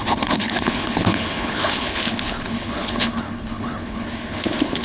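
Knife blade shaving thin curls off a stick to make a feather stick: a run of short scraping strokes and sharp clicks, the loudest about a second in, then quieter scraping and handling of the wood. A few short, high chirp-like squeaks come through in the second half.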